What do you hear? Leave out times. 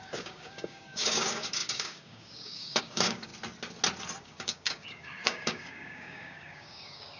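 Sharp clinks and taps of a metal square and measure being handled and set down on a washing machine's sheet-metal panel while marking out, coming in clusters with quieter gaps between.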